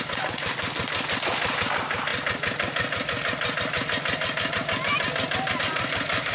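Kubota RD85 single-cylinder diesel engine on a two-wheel hand tractor running steadily with an even, rapid firing beat as the cage-wheeled tractor works through paddy mud.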